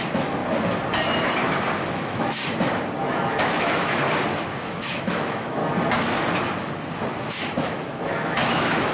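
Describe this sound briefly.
Power forging hammer working a red-hot steel billet.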